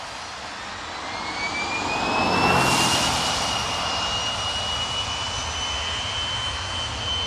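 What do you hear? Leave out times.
Boeing 737-400's CFM56 jet engines spooling up for takeoff.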